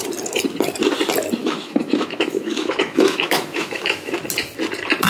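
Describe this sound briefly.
Crunchy food being chewed close to the microphone: dense, irregular crunches and bites.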